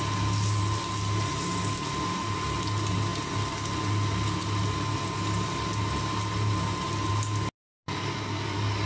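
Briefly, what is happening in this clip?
Thin strips of pork sizzling on a ribbed electric grill plate: a steady hiss over a steady low hum.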